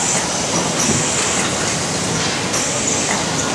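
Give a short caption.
Roller conveyors and transfer machinery of an automated greenhouse bench system running.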